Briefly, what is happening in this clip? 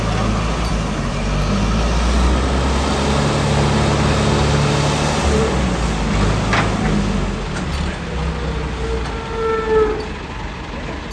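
Heavy diesel engine running, its revs stepping up and down.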